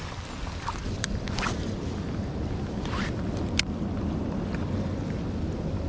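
Steady rain and wind noise on an open boat, with a few sharp clicks from handling the baitcasting reel and rod while casting. A faint steady hum comes in near the end.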